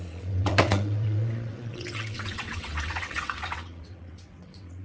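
A hand sloshing about in liquid in a glass dish, fishing out a soaked clear phone case. There is a short splash a little under a second in, and a longer stretch of sloshing in the middle, over a low steady hum.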